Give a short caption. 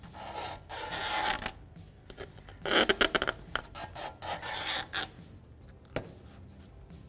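Masking tape being pulled off its roll in a series of short bursts and wrapped around a Styrofoam bumper absorber.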